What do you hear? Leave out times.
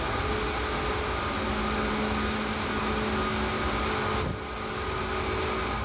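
Seibu 4000 series electric train running at speed, heard from inside the car: a loud steady rumble of wheels on rail, with a faint traction-motor whine, echoing in a tunnel.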